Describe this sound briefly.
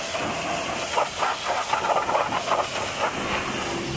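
High-pressure washer jet hissing steadily as it blasts mud off a tipper trailer's wheels and tyres, getting louder now and then as the spray hits the wheels up close.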